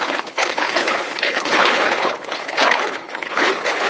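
Large heavy-duty plastic bag crinkling and rustling as it is pulled down over a leafy sapling, with louder crackles about two and three seconds in.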